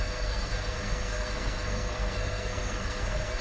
power station, Toplarniška ulica, Ljubljana - industrial ambience
near the thermo-electrical power station, buzz and hum from the electrical devices.
(Sony PCM-D50, DPA4060)